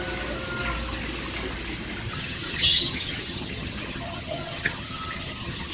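Steady running, trickling water, with a few faint bird chirps over it. About two and a half seconds in, a short sharp rush of hissing noise is the loudest thing.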